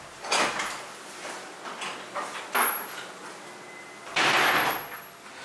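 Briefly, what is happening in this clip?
A wooden door being opened and shut, with a few short knocks and rattles.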